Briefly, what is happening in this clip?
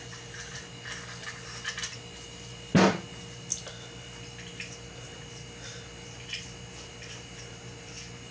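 Light clicks and small metal taps of threaded telescope-camera spacers being unscrewed and handled.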